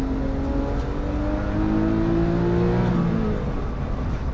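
Porsche 997.1 GT3 RS's naturally aspirated 3.6-litre flat-six accelerating, heard from inside the cabin. The engine's pitch climbs for about three seconds, then drops back and runs on at a lower pitch.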